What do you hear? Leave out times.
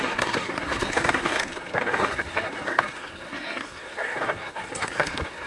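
Downhill mountain bike rattling and clattering over a rough dirt forest trail, heard from a helmet-mounted camera, with many small knocks from the bike.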